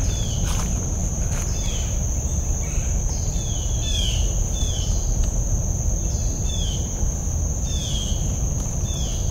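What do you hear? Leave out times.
Outdoor ambience: a steady high-pitched insect drone.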